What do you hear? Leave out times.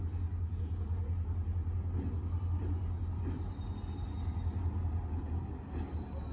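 Diesel locomotive running with a loud, steady low rumble as it hauls a short rake of passenger coaches through the station.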